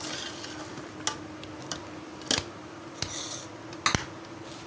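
Metal skimmer ladle stirring thick mango kheer in an aluminium pot, with soft scraping and a handful of sharp clacks against the pot. The loudest clacks come about two and a half and four seconds in. A faint steady hum runs underneath.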